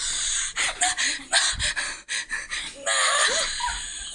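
Breathless, wheezy laughter in short bursts, with gasps and a few squeaky giggles.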